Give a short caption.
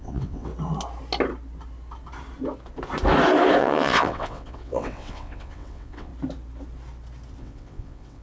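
Handling noises of card boxes and packaging on a table.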